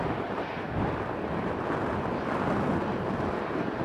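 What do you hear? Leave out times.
Jet airliner engine noise, a steady rushing rumble with wind buffeting the microphone.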